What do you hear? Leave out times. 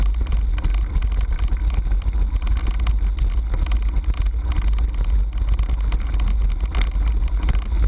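Mountain bike ridden over a loose stony dirt track: a steady low rumble of wind buffeting the handlebar camera's microphone, with constant rattling and clatter from the tyres and bike over the stones.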